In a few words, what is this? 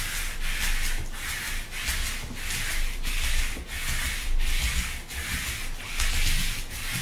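lint roller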